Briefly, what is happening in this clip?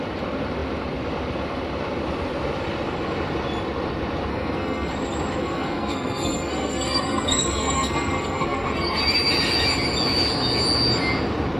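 Two coupled Romanian locomotives, an LE 5100 kW electric and a 060-DA (LDE 2100) diesel-electric, moving slowly while shunting, with a steady rumble of wheels and running gear. High-pitched wheel squeal.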